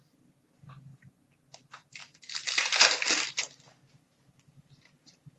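A foil trading-card pack being torn open: one crinkling rip lasting about a second, with light clicks and rustles of cards and wrapper being handled before and after it.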